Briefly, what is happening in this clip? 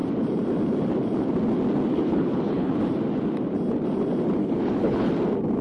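Steady rush of airflow buffeting the microphone of a camera mounted on a hang glider in flight at about 42 km/h airspeed, an even, unbroken roar with no pauses.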